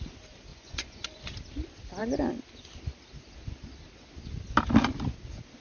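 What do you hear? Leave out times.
A long-handled grabber tool picking up fallen citrus fruit among dry leaves: scattered clicks and knocks of the tool's jaws and the fruit, with rustling of the leaf litter and a low wind rumble on the microphone.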